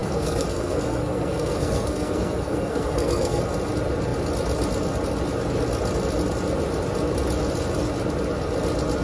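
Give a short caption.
Dexter T900 front-load commercial washer running mid-cycle: a steady motor hum and drum noise.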